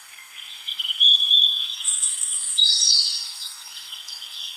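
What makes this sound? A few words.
bird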